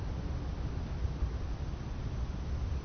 Vinarje, Maribor, Slovenia - corners for one minute
one minute for this corner: Vinarje